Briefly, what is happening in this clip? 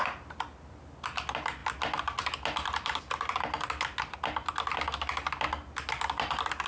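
Typing on an Akko mechanical keyboard.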